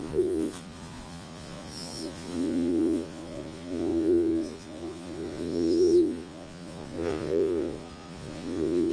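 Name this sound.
pigeon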